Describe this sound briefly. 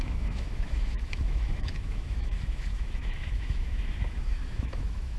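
Wind buffeting the camera microphone over water lapping against a plastic kayak hull, with a few short knocks.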